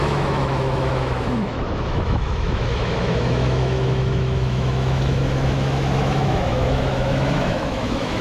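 Jeep Cherokee KJ's engine held at steady high revs, with its tyres spinning and churning in deep mud. The revs ease off briefly twice. The wheels are digging the SUV into a hole until it hangs on its differential.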